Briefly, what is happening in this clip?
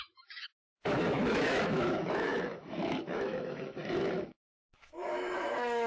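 Monkey chattering in five quick repeated calls.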